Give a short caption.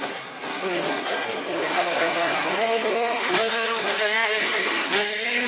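Racing kart engine and a Nissan car's engine revving hard in a drag-race launch, their pitch climbing and dropping several times as they pull away through the gears.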